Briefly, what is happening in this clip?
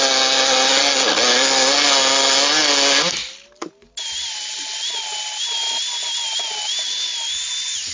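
Porter-Cable corded jigsaw cutting aluminium sheet.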